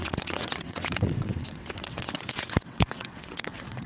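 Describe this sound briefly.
Plastic candy bag crinkling and rustling close to the phone's microphone, with many small sharp clicks.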